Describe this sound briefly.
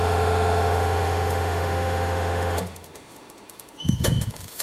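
Vaquform DT2 vacuum forming machine's vacuum pump running steadily at one pitch as it sucks the heated PETG sheet down over the mould.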